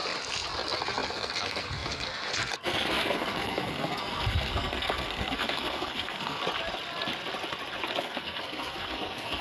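Small electric motor of a cardboard toy tractor running as it drives over dirt, heard as a noisy hum with small ticks from the wheels on grit. The sound changes abruptly about two seconds in.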